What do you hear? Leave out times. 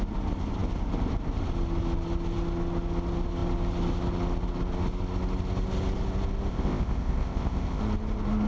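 Porsche 930 Turbo's air-cooled turbocharged flat-six running hard on a race track, heard from inside the car over heavy wind and road noise.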